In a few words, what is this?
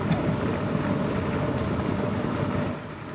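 engine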